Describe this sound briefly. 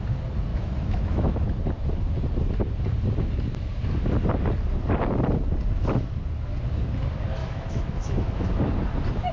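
Wind buffeting the microphone of a walking camera, a steady low rumble.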